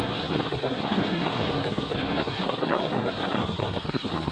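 Steady wind buffeting the microphone of a moving motorcycle, mixed with the motorcycle running along a wet road.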